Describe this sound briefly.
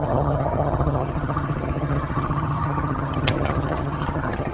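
Dirt bike engine running under load on a rough trail.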